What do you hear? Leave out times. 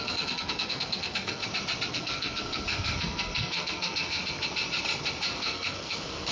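Roundhouse live-steam model Fowler locomotive working a short train, its exhaust chuffing in quick, even beats over a steady hiss of steam.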